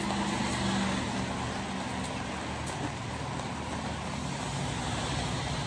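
Car driving on a wet road, heard from inside the cabin: a steady low engine and drivetrain hum under a continuous hiss of tyres on the wet surface.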